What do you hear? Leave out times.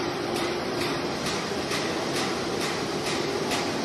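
Haosheng HS-1400A six-roll paper sheeter running.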